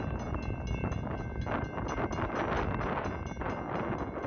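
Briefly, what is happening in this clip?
WRRS mechanical railroad crossing bell ringing with rapid, even strikes as the crossing activates to warn of an approaching train.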